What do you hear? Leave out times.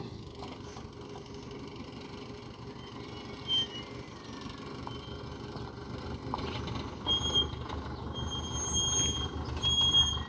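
Mazda B2000 pickup's four-cylinder petrol engine running just after starting, with a steady low hum.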